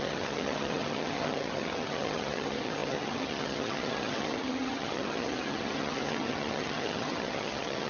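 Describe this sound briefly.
Steady whine of a radio-controlled scale walking excavator's motor and hydraulic pump, stepping slightly in pitch now and then, over a constant rush of water flowing past it.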